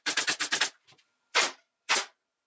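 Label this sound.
staple gun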